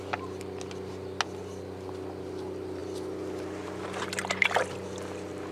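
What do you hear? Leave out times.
A boat engine running steadily with a low, even hum. A few light clicks and knocks sound over it.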